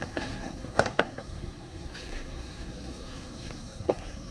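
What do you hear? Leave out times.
Scattered clinks and knocks of aluminium cookware as washed jute leaves are handled and dropped into a pot and a colander is moved.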